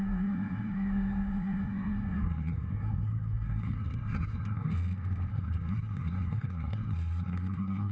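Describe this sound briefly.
Car engine heard from a camera mounted low on the car.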